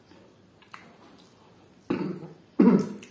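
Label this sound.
throat sound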